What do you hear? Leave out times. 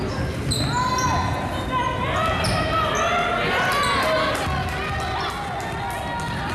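Basketball being dribbled and bouncing on a hardwood gym floor during play, with players and coaches calling out, echoing in a large gym.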